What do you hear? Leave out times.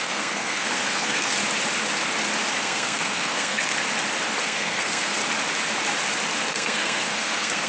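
Steady rain falling on wet paving stones and leaves, with scattered louder drops ticking.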